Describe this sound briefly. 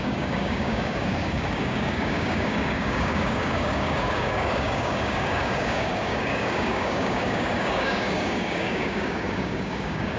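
Empty centerbeam flatcars of a freight train rolling past close by: a steady, loud rumble and rattle of steel wheels on the rails.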